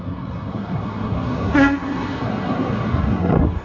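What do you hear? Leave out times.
Steady road traffic noise.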